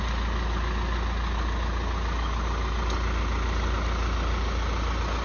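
Isuzu 4HE1 four-cylinder turbo diesel in a mini dump truck idling steadily.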